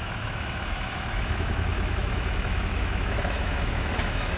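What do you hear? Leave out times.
Highway traffic passing: a semi-truck pulling a tanker trailer goes by close.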